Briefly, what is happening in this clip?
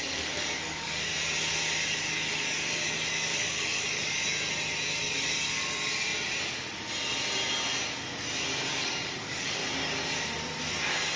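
Clay brick making machine running.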